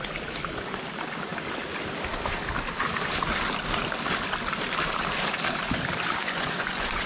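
Water sloshing and trickling, with many small splashes and clicks, and a low thump near the end.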